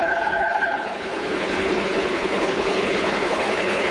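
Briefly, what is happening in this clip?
Narrow-gauge Garratt steam locomotive approaching with its train.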